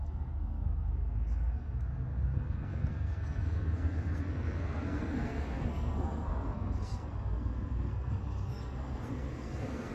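City road traffic: a steady low rumble of vehicle engines, with tyre and road noise swelling as a vehicle passes about halfway through.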